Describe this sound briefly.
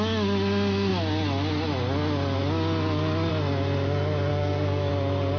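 Gas chainsaw cutting through a felled tree trunk, its pitch sagging and rising again and again as the chain bogs in the wood and frees up, over a steady low hum.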